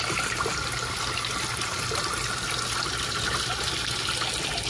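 Water trickling steadily in a garden pond water feature, with one light click near the end.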